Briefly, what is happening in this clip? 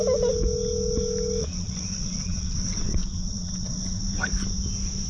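Telephone ringback tone from a phone's speaker as an outgoing call rings.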